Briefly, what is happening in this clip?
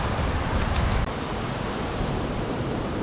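Wind rumbling on an outdoor camera microphone over the wash of surf on a pebble beach.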